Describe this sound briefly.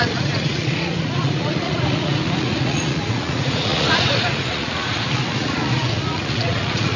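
Busy street crowd: many voices chattering over a steady low hum of traffic, with vehicle horns honking several times.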